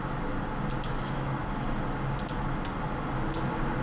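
Computer mouse clicking: about six short, sharp clicks, a couple of them in quick pairs, over a steady low hum.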